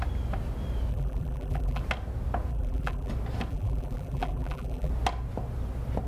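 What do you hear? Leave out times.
Wheel brush scrubbing the inside of a wet alloy wheel, with irregular clicks and taps as the brush knocks against the spokes, over a steady low hum.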